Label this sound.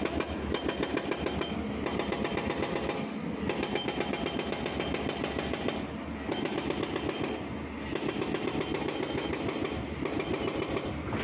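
hydraulic breaker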